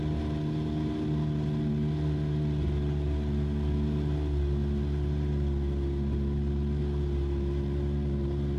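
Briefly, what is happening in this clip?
Boat's outboard motor running steadily under way.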